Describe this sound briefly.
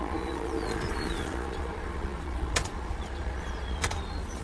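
Open-air ambience.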